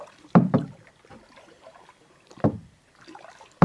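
A paddle knocking against a plastic kayak's hull: hollow knocks, a quick double knock about half a second in, then single ones a little before three seconds and near the end, with faint paddle-in-water sounds between.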